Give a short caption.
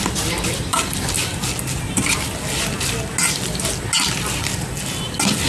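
Metal ladle stirring a wet mix of minced pork, vermicelli and chopped spring onion in an aluminium bowl: a soft squelching scrape with irregular sharp clinks of metal on metal, a handful of them louder than the rest.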